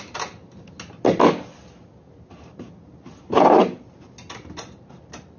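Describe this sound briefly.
Wrench and hand tools clicking and clinking on the metal rear axle, hub and brake parts of a small dirt bike, in irregular sharp clicks with a few louder knocks.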